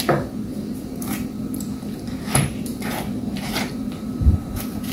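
Kitchen knife cutting the eyes out of a peeled pineapple: several faint, short scrapes and clicks of the blade in the fruit, over a low steady hum.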